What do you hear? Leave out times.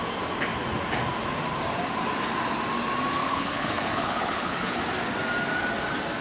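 Yui Rail 1000-series straddle-type monorail pulling away from the station, its VVVF inverter drive whining in several tones that rise steadily in pitch as the train picks up speed, over the rumble of its rubber tyres.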